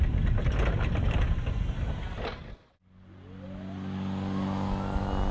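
Electric forklift driving over block paving, its mast and forks rattling and clicking. The sound fades out about halfway through. Then the truck's hydraulic pump motor starts with a rising whine and settles into a steady hum.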